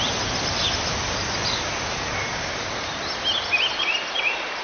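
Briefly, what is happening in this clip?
Shallow river water rushing steadily over a rocky riffle.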